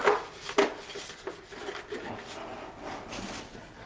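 Plastic Iron Man toy helmet being pulled on over a head and settled into place: rubbing and scraping of the shell, with several sharp clicks and knocks.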